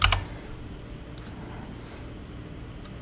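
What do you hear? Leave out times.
Typing on a computer keyboard.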